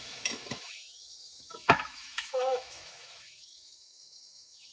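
A few sharp clicks and knocks from spice shaker containers being handled and tapped, the loudest about two seconds in, over a faint steady hiss.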